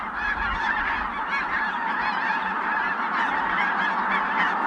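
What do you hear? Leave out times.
A large flock of Ross's geese calling all at once in a dense, unbroken chorus.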